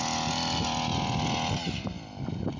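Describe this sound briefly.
Engine-powered handheld earth auger running steadily at high speed as it bores a post hole in dry soil.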